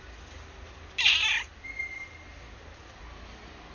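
A tabby street cat meowing once, a short loud meow about a second in, asking for food. A steady low rumble runs underneath.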